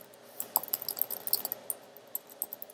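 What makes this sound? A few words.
keyboard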